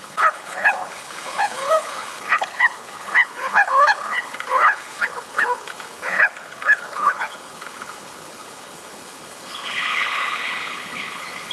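A flock of Canada geese honking: many short, overlapping calls for several seconds that then die away. A soft rushing noise swells briefly near the end.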